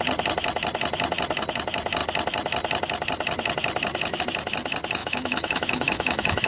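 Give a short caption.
Bing model steam engine running fast: the single-cylinder horizontal engine gives a rapid, even beat with light mechanical clatter.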